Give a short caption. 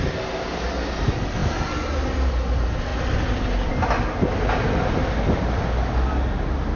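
Low, continuous rumble of a passing vehicle in city traffic, with a few short knocks.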